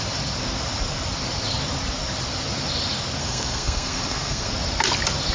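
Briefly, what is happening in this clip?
Stream ambience: a low, steady rush of water under a thin, steady high insect whine.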